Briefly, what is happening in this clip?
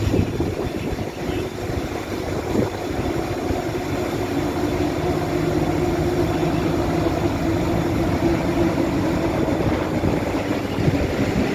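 EP07 electric locomotive hauling an InterCity passenger train past the platform.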